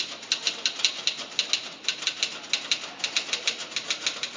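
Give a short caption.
Rapid typing on a keyboard in three long runs of quick key clicks.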